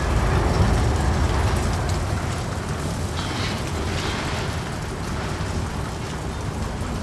weinbergsweg, wind
17.03.2009 20:25 wind in der fassadenabdeckung am gegenüber liegenden haus, blätter, schritte // wind in the facade coverage, leaves, steps
Berlin, Germany, 17 March 2009